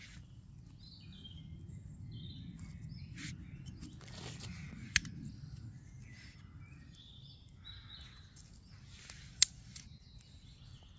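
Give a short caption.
Small birds chirping and tweeting in a forest over a steady low background.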